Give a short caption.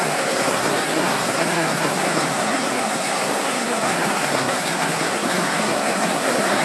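Floodwater rushing in a strong current across a submerged road, a steady, even sound of fast-flowing water.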